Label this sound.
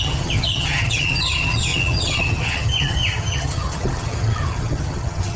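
bird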